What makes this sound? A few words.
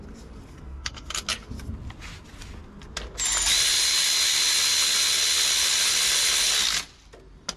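power tool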